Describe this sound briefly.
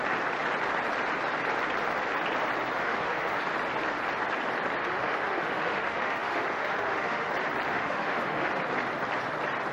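A large assembly applauding, a dense, steady clapping sustained throughout.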